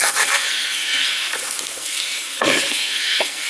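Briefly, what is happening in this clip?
A large knife cutting food on a wooden cutting board.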